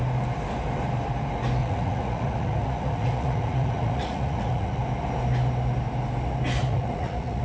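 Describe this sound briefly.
Inside an SRT Red Line electric commuter train (Hitachi AT100 multiple unit) running at speed on elevated track: a steady low rumble with a constant higher hum over it.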